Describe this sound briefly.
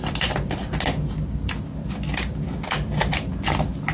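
Scissors snipping a sheet of decal transfer paper in a string of short, irregular cuts, with some paper crinkle. The cutting goes hard, either from dull scissors or from tough transfer material.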